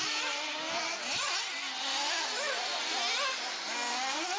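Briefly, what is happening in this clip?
Several radio-controlled off-road buggies running laps together, their high-pitched motors overlapping and rising and falling in pitch as they accelerate and back off.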